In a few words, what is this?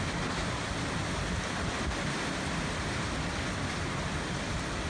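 wind and rain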